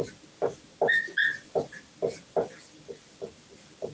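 Dry-erase marker writing on a whiteboard: about ten faint short pen strokes, with two brief high squeaks of the marker tip about a second in.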